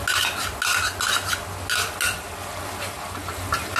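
Kitchen utensils knocking and scraping: a metal spoon scrapes homemade cream out of a ceramic bowl into a non-stick kadai, then a wooden spatula starts stirring it into the sauce. About half a dozen sharp clicks and knocks come in the first couple of seconds, and one more comes near the end.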